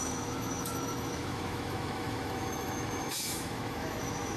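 Forklift engines running steadily, with a short, loud hiss of released air about three seconds in.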